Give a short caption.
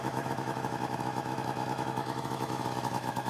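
Arctic Cat ZR 600 snowmobile's two-stroke twin engine idling steadily, with a fast, even flutter.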